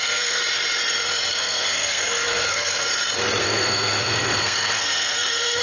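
Electric tile saw running steadily while its blade cuts through agate, a constant motor whine over a grinding hiss. A little past halfway, and again briefly near the end, the grinding changes character as the rock is moved against the blade.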